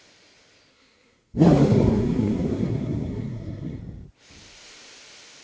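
A woman breathing deeply and steadily into a close headset microphone in connected, circular breathing. A long, loud breath starts about a second in and fades over nearly three seconds, followed by a quieter breath.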